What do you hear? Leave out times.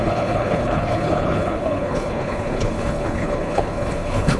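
Massey Ferguson tractor engine running as heard from inside the cab.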